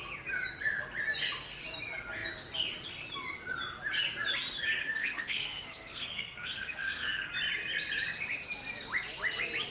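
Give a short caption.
Caged white-rumped shamas (murai batu) singing at full tilt: a dense, unbroken chorus of rapid overlapping whistles, trills and harsh notes from several birds at once.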